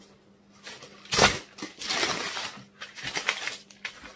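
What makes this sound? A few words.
baking paper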